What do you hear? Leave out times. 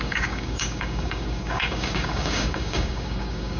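Irregular light clicks and taps of metal parts being handled: a chainsaw kit piston and wrist pin being lined up on the connecting rod.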